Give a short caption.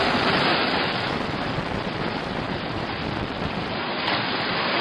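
Strong wind buffeting the microphone over surf breaking on a beach, the rough conditions ahead of Hurricane Wilma.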